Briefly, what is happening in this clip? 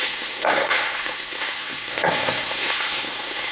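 Chef's knife chopping vegetables into large chunks on a wooden cutting board.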